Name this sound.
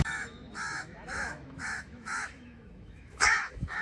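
crow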